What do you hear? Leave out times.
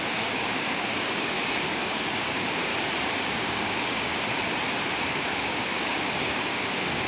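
Waterfall and rapids rushing over rocks, a steady, even roar of water.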